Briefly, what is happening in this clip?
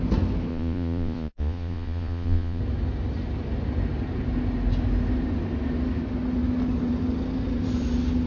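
Buses running at a bus station: steady diesel engine rumble.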